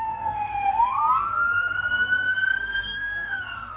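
Police car siren wailing: the pitch dips, climbs steeply about a second in, keeps rising slowly, then falls near the end.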